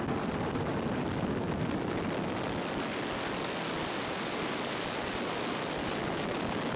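Loud, steady rush of wind and road noise in a car travelling at speed, heard from inside the car, with engine noise underneath.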